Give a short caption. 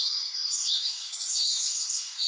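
Songbirds chirping and singing: phrases of high, rapid chirps and trills, with short lulls between phrases.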